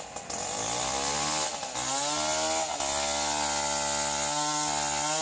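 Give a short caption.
Two-stroke chainsaw running at a rough idle.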